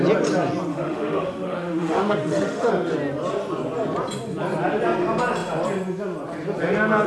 Karaot Village, Torbali İzmir / Turkey - Karaot Village, Torbalı İzmir / Turkey
the coffee shop / kahvehane in a small village, the men are chatting and enjoying their tea
Izmir Province, Turkey, 8 February 2011